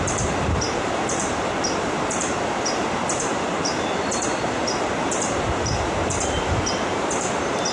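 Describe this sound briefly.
Steady hiss of forest ambience.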